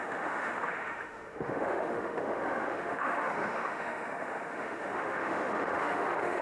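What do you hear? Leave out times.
Skis sliding and scraping over snow, a continuous rushing hiss that swells and fades, with wind buffeting a helmet-mounted microphone.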